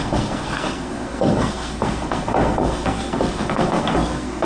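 Writing on an erasable board: a handful of short, faint pen strokes scattered through, over a low steady room hum.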